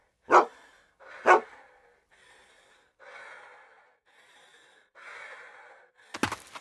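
Two loud, sharp gasps about a second apart, followed by a person's heavy breathing in slow in-and-out breaths. Near the end a quick series of sharp taps begins.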